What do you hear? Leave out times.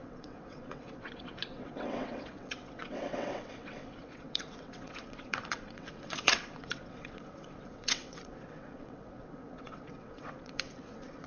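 Close-up chewing and mouth sounds of seafood boil being eaten, broken by many short, sharp clicks and snaps as shrimp and crab shells are peeled by hand.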